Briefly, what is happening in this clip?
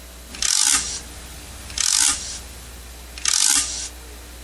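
A clock being wound with a key.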